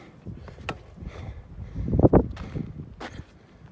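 Footsteps and scuffs of someone climbing the last rungs of a wooden ladder onto rock, with a few sharp knocks and a louder burst about two seconds in.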